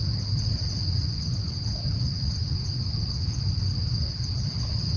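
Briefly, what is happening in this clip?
Insects calling in a steady, unbroken high-pitched drone, with a few faint clicks now and then.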